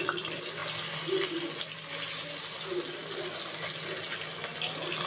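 Bata fish sizzling as they fry in hot oil in a kadai, a steady crackling hiss. A metal spatula clinks and scrapes here and there as the fish are turned.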